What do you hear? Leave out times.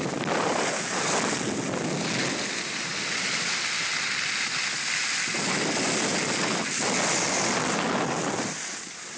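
Wind buffeting the microphone in loud, irregular surges while skiing downhill, over a steady hiss of skis sliding on snow.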